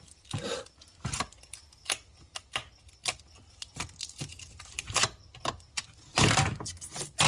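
A screwdriver prying a corroded e-bike battery pack off its taped plastic backing plate: irregular clicks, creaks and scrapes, with two longer, louder scrapes about a second apart near the end as the pack is levered away.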